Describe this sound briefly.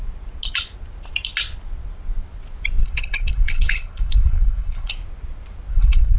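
Typing on a computer keyboard.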